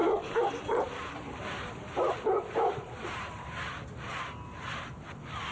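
A dog barking: two quick runs of three barks, about two seconds apart.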